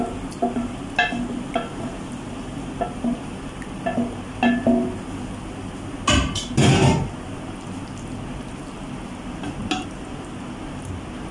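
A spoon scraping and tapping against a metal cooking pot and plate as thick prawn masala is spooned onto cooked rice to layer it. Scattered light knocks, with two louder clatters about six and seven seconds in.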